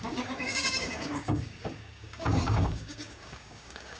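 A newborn Nigerian dwarf goat kid bleats once, a high wavering call, about a second in. A louder dull thump follows about halfway through.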